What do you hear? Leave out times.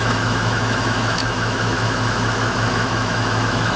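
Engine idling with a steady hum and a few faint clicks over it.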